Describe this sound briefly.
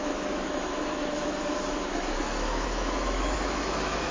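Volvo Olympian double-decker bus heard from inside the passenger saloon: steady engine and running noise with a constant hum.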